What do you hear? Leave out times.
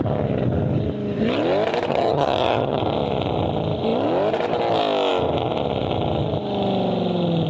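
High-performance car engine revved in three quick blips.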